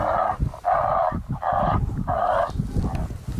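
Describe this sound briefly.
Dog-like canine yelps, five short rough calls in quick succession with a short pause before the last.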